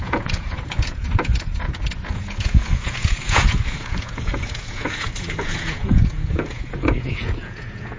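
Hand wrench working a bolt under a car, with irregular metal clinks, clicks and knocks, the loudest a little past three seconds in.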